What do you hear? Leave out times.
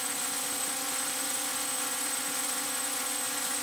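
DJI F550 hexacopter's six electric motors and propellers running steadily in flight, a dense many-toned hum and whine heard close up from the camera on board.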